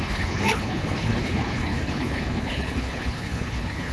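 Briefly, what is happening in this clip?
City street traffic: a steady low rumble of passing vehicles.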